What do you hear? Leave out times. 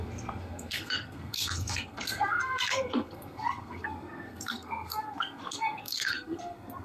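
Close-up eating sounds of rice and spicy chicken curry: wet squelching, smacking and chewing in irregular short clicks.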